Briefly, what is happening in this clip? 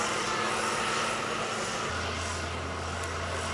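Large turbine-powered scale model helicopter flying overhead: a steady turbine whine mixed with rotor noise.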